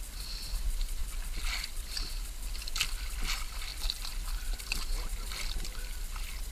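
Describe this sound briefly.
Sea water lapping and sloshing against the hull and outrigger floats of a drifting outrigger boat, with scattered small splashes and a low steady rumble underneath.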